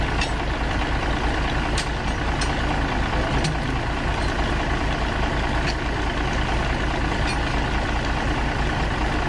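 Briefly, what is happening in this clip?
Heavy engine of a truck-mounted logging machine running steadily with a low throb, with scattered knocks and clanks as logs are yarded in by cable.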